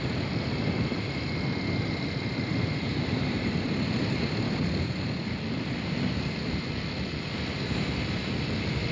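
Steady low rumbling noise with an uneven, fluttering texture and a faint steady high whine.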